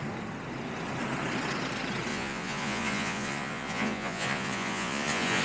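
Street ambience with a small flatbed truck's engine running on the slope, a steady mix of engine and traffic noise.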